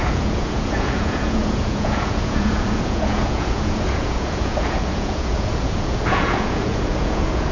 berlin wall of sound - tramfabrik near nordgraben. submitted by j.dickens & f.bogdanowitz 310809